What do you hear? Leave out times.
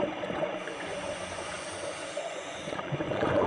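Scuba regulator breathing heard underwater.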